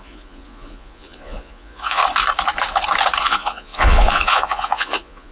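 Typing on a computer keyboard: a quick run of keystrokes, then a single heavier key strike or desk knock about four seconds in, followed by a few last keystrokes.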